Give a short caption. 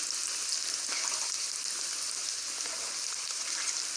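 Sliced potatoes and onions sizzling in a frying pan on a small wood-fired hobo stove: a steady frying hiss with scattered small crackles.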